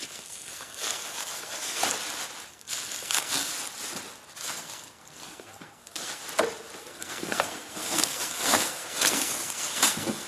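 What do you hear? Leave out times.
Bubble wrap crinkling and rustling and cardboard scraping as a new aluminum radiator is unpacked from its box.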